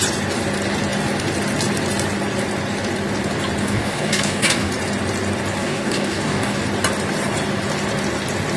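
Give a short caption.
Food sizzling as it fries in oil in a stainless steel pan, with a metal spatula scraping and tapping against the pan now and then, over a steady low hum.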